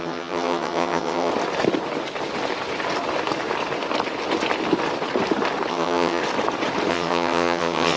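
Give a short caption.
Fat 4-inch tires of an electric bike rolling downhill over a wet gravel and dirt trail: a steady gritty rush with a constant stream of small crunches and crackles.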